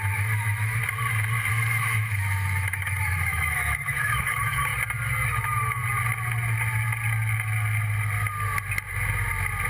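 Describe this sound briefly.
Off-road buggy engine running while the buggy drives, over a steady low drone. Its revs rise and fall several times.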